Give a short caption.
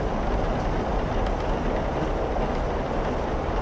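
Steady rain falling on a roof and windows: an even rushing hiss with a low rumble underneath, no separate drops or thunder standing out.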